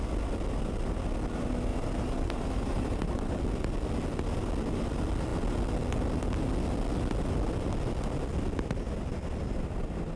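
Heavy wind rush on the microphone of a Triumph Street Triple RS 765 at speed on the open road, with the bike's inline three-cylinder engine running underneath. The engine's pitch rises briefly at the start, then settles into a steady cruise mostly buried by the wind.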